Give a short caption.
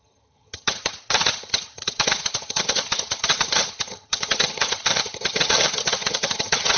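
Crackling fountain firework going off.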